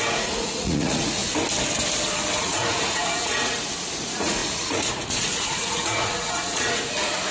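GZP-150 servo flow-wrapping machine and its infeed conveyor running: a steady hiss with clicks and knocks repeating roughly every half second to a second.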